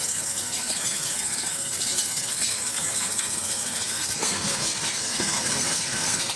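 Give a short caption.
Wooden paint brush handle sanding machine running: a spinning sanding wheel working the wooden handles gives a steady high hiss over a faint motor hum.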